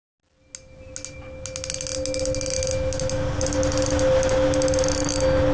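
Opening soundtrack fading in from silence: two steady held tones under a dense crackle of rapid clicks, growing louder.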